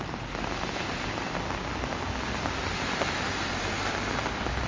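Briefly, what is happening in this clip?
Steady rain falling, a continuous hiss with many individual drops ticking close by.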